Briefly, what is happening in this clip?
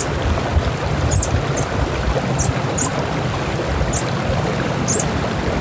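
Sunbird calling with short, sharp, very high chirps, singly and in quick irregular runs, over the steady rush of a flowing stream.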